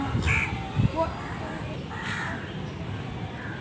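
A crow cawing twice, once about half a second in and again past the two-second mark, harsh calls over children's voices.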